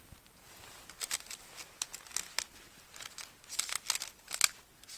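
Nylon tent fabric crinkling and rustling as a snow-covered tent is collapsed and gathered up, in a string of short rustles that come thickest and loudest near the end.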